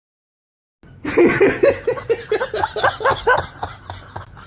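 A man laughing hard in a quick run of bursts, starting about a second in after a moment of dead silence, then trailing off into quieter chuckles.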